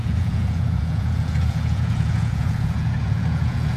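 Rice combine harvester and a tracked rice-hauling vehicle running: a steady, low engine drone with a rushing noise over it.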